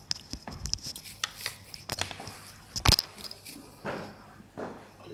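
Slipper strikes: a run of irregular slaps and knocks, the loudest about three seconds in.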